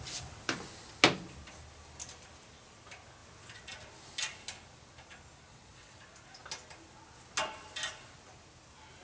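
Scattered sharp metallic clicks of a hand wrench working the head bolts of an air compressor pump, about six ticks with quiet between, some in close pairs; the sharpest come about a second in and near the end.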